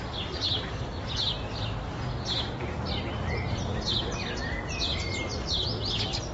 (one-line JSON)
{"title": "An den Knabenhäusern, Berlin, Germany - Riverside path, evening sounds in the gravel", "date": "2012-04-28 19:58:00", "description": "Passing walkers, joggers and cyclists on gravel", "latitude": "52.50", "longitude": "13.48", "altitude": "29", "timezone": "Europe/Berlin"}